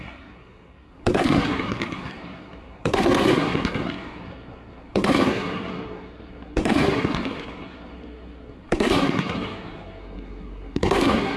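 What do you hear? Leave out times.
Brothers Pyrotechnics 'The Big Show' firework cake (a Category 3 combination roman candle) firing its shots.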